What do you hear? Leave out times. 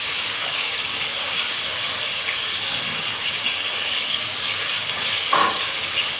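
Food frying in a steel pot on a gas burner: a steady sizzle, with an occasional knock of a wooden spoon against the pot.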